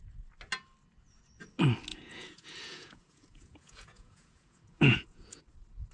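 Two short, low grunts of effort from a man, about one and a half and four and a half seconds in, each falling in pitch, between faint clicks and scrapes of a pick tool working at the ABS wire's retaining pin.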